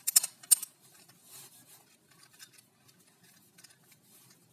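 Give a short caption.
Small metal hardware (bolts, nuts, washers and steel links) clicking and clinking in irregular bursts as it is fitted by hand to a wooden clamp jaw.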